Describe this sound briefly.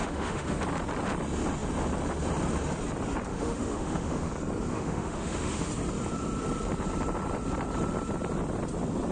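Wind buffeting the microphone of a moving motorcycle, a loud steady rush over the low rumble of the engine and tyres on the road.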